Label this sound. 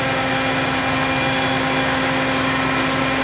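crane engine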